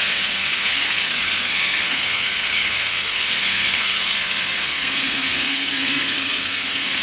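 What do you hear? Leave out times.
A suction pump drawing power-steering fluid out of the reservoir.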